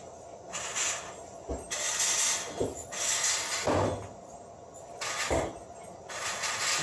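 Short hissing puffs of air, each lasting under a second, alternating with separate sharp knocks; the loudest knock comes about three and a half seconds in.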